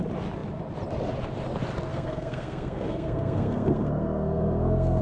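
HDX 5 hp outboard motor on an inflatable boat running at low speed, its pitch climbing a little about three and a half seconds in, with wind on the microphone.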